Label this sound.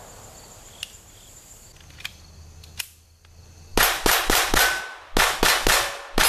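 gunfire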